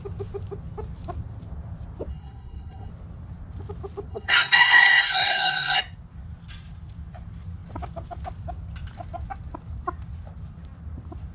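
A rooster crows once, a loud cock-a-doodle-doo lasting about a second and a half, starting about four seconds in. Hens cluck softly in short notes before and after it.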